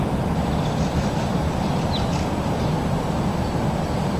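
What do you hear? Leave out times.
Strong wind blowing steadily against the microphone, a dense low rush. Small songbirds chirp and trill faintly now and then above it.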